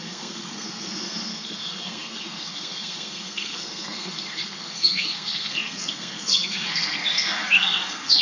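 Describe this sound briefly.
Songbirds singing in three spells of quick, high chirping phrases, the loudest sound, over a steady low hum of honeybees flying at the hive entrance.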